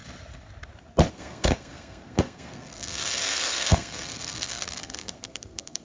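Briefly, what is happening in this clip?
Consumer aerial fireworks bursting overhead: a long, irregular string of sharp bangs, some in quick pairs and clusters.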